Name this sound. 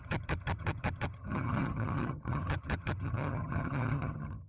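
paintball marker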